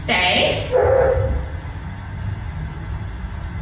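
A dog giving a drawn-out whining bark, twice in quick succession within the first second and a half.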